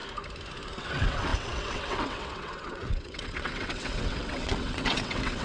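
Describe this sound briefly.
A mountain bike ridden along a dirt trail: a steady rushing noise from the ride, with frequent sharp knocks and rattles from the bike over rough ground.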